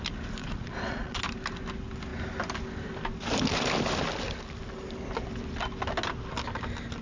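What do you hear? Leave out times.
Trash being rummaged with a grabber tool: plastic bags crinkling and rustling, with knocks and clatter of items being shifted.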